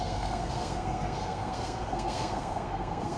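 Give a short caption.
Kawasaki–CRRC Sifang C151A metro train running at speed, heard from inside the carriage.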